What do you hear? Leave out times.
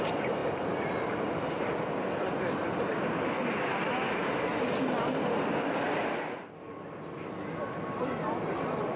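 Airliner jet engines at takeoff power. First an Airbus A320 runs on the runway.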